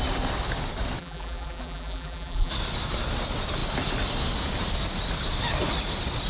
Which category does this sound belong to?
Soundscapes > Nature